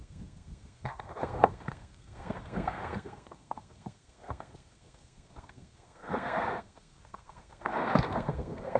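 Kayak being hauled by hand over a fallen log and leafy, brushy ground: the hull scrapes and rustles in uneven rough pulls, each lasting about half a second to a second, with the loudest pulls in the second half.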